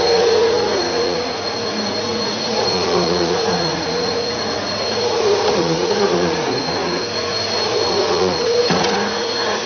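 Bissell Helix Turbo upright vacuum running on carpet as it is pushed back and forth: a steady high motor whine over rushing suction, with a lower tone that rises and falls with the strokes.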